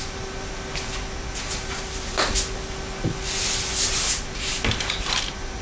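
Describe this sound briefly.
Rustling of clothing and scattered clicks and knocks as a person gets up from an armchair and moves right past the microphone, over a steady faint hum.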